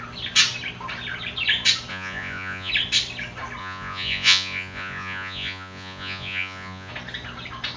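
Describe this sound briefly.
Small birds chirping.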